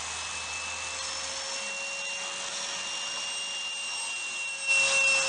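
Electric ducted fan of a radio-controlled L-39 jet running with a steady whine, its pitch stepping up slightly about one and a half seconds in. A louder rushing burst comes in about five seconds in.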